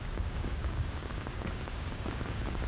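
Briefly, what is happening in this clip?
Steady rain falling on an umbrella held overhead.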